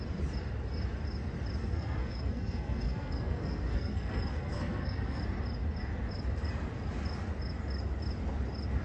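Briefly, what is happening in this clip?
Union Pacific intermodal freight train's double-stack well cars rolling past: a steady rumble of steel wheels on the rails, with a faint high ticking repeating at an even pace.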